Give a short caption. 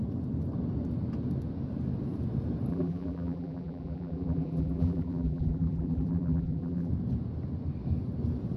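Steady low rumble of engine and road noise heard from inside a moving vehicle, swelling a little now and then.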